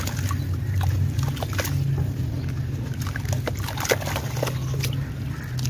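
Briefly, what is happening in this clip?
Chunks of dry red dirt crumbled by hand, with many gritty crackles as pieces break off and clumps splashing into a tub of watery red paste, over a steady low rumble.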